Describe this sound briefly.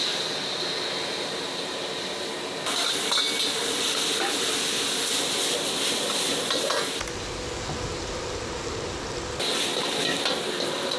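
Food sizzling and frying in a hot pan, with metal utensils clattering against the cookware in short runs of sharp clinks. The sizzle changes abruptly several times.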